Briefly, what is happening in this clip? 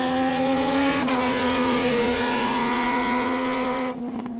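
MV Agusta F3 800's three-cylinder engine through a Tre Forza slip-on exhaust, accelerating hard down the straight as the sportbike comes past.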